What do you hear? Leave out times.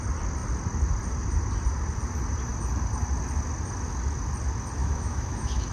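Outdoor insect chorus: a steady, high-pitched drone of insects, typical of crickets, over a low rumble.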